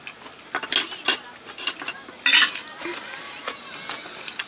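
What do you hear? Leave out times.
Dishes and utensils being handled on a table: scattered clinks and knocks.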